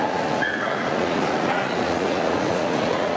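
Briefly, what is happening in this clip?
Steady chatter of a crowded exhibition hall with dogs yipping and whimpering now and then over it.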